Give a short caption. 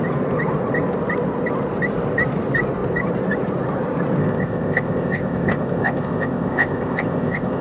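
G scale model hopper cars rolling past on curved track.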